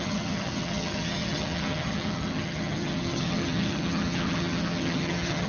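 Lathe motor running steadily with a hum while a metal pot spins on it and a hand tool is held against it; a second, slightly higher tone joins about halfway through and drops out near the end.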